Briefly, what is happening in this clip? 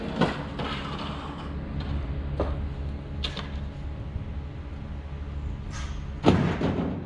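Wooden pallets being carried and loaded: scattered knocks and wooden clatter.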